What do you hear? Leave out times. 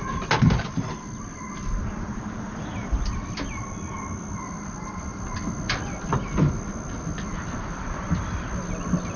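Insects droning steadily in a high, even band.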